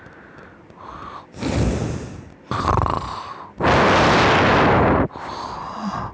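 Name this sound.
breathing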